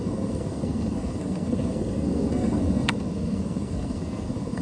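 Steady low rumble with a single sharp click about three seconds in.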